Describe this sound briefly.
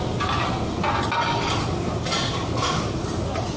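Steel teppanyaki spatulas clanking and scraping on a flat-top griddle in quick, irregular strikes as shredded cabbage is chopped and turned, over a steady sizzle.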